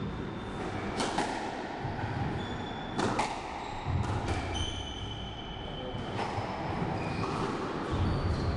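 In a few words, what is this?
squash game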